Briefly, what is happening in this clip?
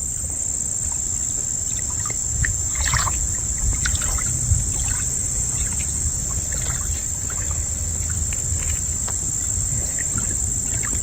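Steady high-pitched insect chorus of summer crickets or similar insects.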